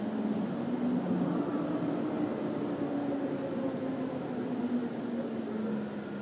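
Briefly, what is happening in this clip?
Inside a moving city bus: the engine and drivetrain hum and whine over steady road noise.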